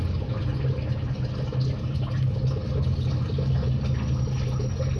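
A steady low hum with a faint even noise above it.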